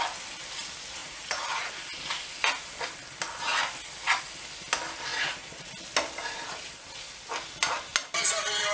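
Saltfish, okra and chopped vegetables sizzling in a nonstick frying pan as they are stirred, with a scrape of the utensil against the pan about every half second to a second.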